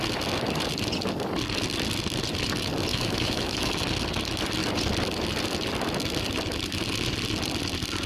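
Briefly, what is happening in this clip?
Mountain bike descending a dirt trail: a steady rush of tyres over the ground and wind on the microphone, with constant small clatters and knocks from the bike over bumps.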